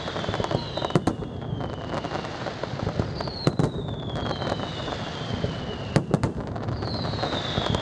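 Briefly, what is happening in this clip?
Aerial fireworks display: a rapid run of sharp shell bursts and bangs over a constant crackle.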